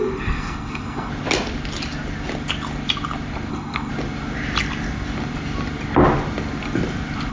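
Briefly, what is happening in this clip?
Close-up, mouth-near chewing and biting of soft, chewy squid coated in chili oil: small wet clicks and smacks scattered through.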